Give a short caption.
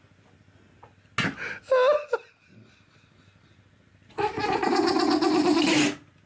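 A bulldog-type dog making strange vocal noises.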